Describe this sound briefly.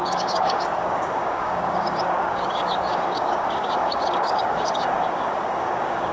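Swallows twittering: a busy, continuous stream of quick high chirps over steady background noise.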